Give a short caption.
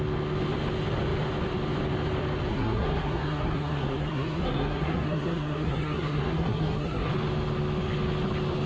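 Motorcycle engine running at a steady cruising speed, its hum holding the same pitch throughout, under a steady rush of wind and road noise.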